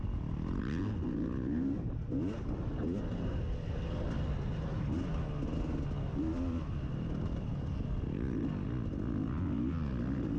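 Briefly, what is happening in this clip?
Off-road racing motorcycle engine revving up and down over and over, its pitch rising and falling with the throttle, over a steady rush of noise.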